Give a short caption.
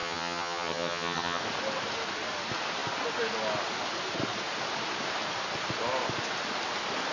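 Steady rushing hiss of water, even and unbroken.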